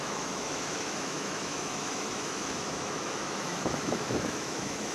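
Steady rushing wind noise on the microphone, with a few brief louder bumps about four seconds in.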